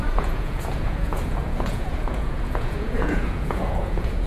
Yuyuan Garden, Shanghai - Tourist area
Shopping street sounds, The crowd, Bicycle brake sound, Walking through the old neighborhoods, Traffic Sound, Binaural recording, Zoom H6+ Soundman OKM II
Shanghai, China, November 2013